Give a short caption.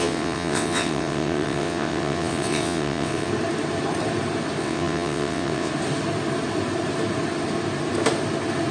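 Metal spatula and chicken pieces clinking and knocking against a steel kadai, a few scattered sharp taps, as raw chicken is added one piece at a time to masala. Under it runs a steady hiss.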